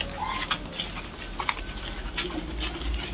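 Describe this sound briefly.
Scattered clicks and light knocks as large marble slabs are shifted and tilted by hand, over a steady low rumble.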